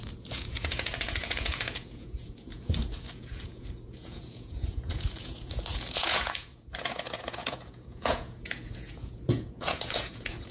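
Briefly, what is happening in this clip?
Rubber-gloved hands opening a Kinder Joy capsule: bursts of crinkling and tearing from its peel-off seal and wrapping, with a few sharp clicks.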